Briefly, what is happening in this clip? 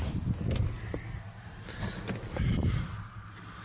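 Keys jangling on the key ring hanging from the ignition of a 1987 Ford F-250, over the steady low rumble of its 6.9-litre diesel idling through straight pipes.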